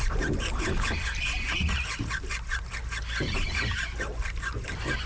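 Spinning reel ticking in an even rhythm, about five or six ticks a second, as a hooked fish is wound in, over a steady low rumble of wind and water with a few dull thumps.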